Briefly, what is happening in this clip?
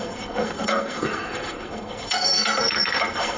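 Metal clinking and knocking from handling the load's tie-down straps.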